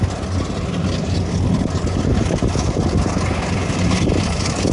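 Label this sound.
combine harvester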